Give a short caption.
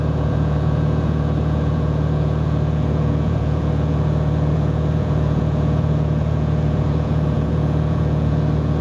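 Steady drone of a light high-wing airplane's piston engine and propeller, heard inside the cabin in cruise.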